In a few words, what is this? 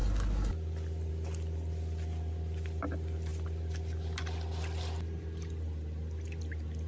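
motor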